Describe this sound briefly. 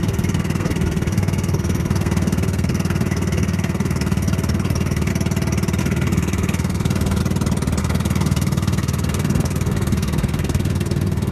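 Small fishing boat's engine running steadily while the boat is underway.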